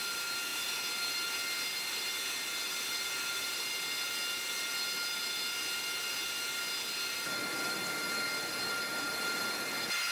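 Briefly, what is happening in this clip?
Aircraft jet turbine engines running on a carrier flight deck: a steady high-pitched whine made of several held tones over a rushing noise.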